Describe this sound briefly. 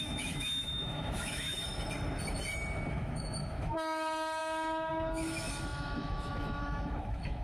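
WAP-1 electric locomotive passing at close range with the steady rush and clatter of its wheels on the rails.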